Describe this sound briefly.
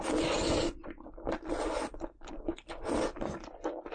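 Close-miked mukbang eating sounds.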